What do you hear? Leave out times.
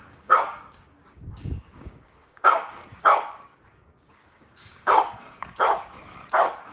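A dog, an XL American bully, barking sharply about a dozen times in quick sets of three.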